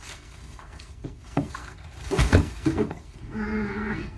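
Scattered knocks and rustles from things being handled, with one heavier thump about halfway through, then a short hummed voice sound near the end.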